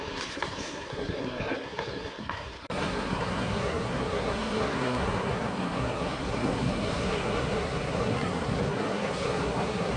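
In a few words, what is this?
fire engine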